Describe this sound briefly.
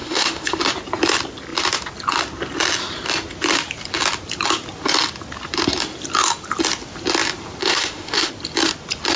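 Chewing of frozen passion fruit pulp and its seeds.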